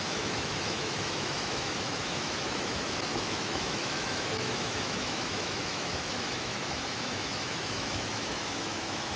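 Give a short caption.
Waterfall: water falling and cascading over rock, a steady, even rushing noise with no breaks.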